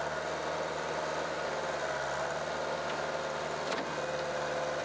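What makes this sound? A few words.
skid steer engine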